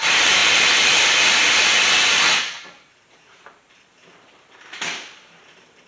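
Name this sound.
power tool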